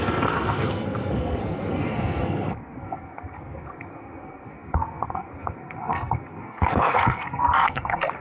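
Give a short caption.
Splashing and rushing stream water as a hooked brown trout is brought to the net.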